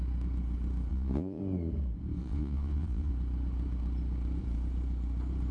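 Kawasaki Z1000's inline-four engine running at low speed in traffic, with a short rev that rises and falls about one and a half seconds in.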